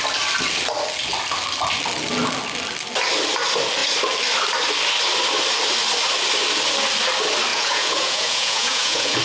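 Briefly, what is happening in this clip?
Metal spatula scraping and clanking against a wok in quick irregular strokes, stir-frying rice over the hiss of frying.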